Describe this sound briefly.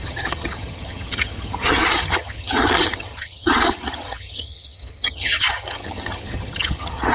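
Close-up mouth sounds of a person eating cured pork, Houttuynia leaves and noodles.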